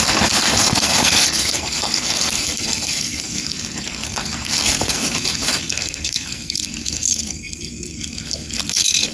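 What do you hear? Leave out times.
Clear plastic wrapping and nylon tent bag rustling and crinkling as tent poles are pulled out and unwrapped by hand, with scattered light clicks and knocks.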